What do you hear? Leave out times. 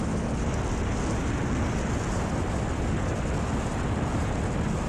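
Racing go-kart's small engine running at speed under a steady rushing noise.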